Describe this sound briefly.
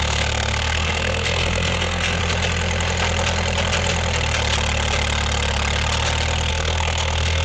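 Skid steer engine running steadily close by.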